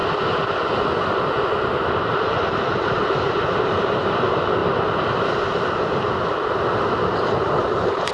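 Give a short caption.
Sea surf breaking and washing up a sandy beach, a steady rushing noise.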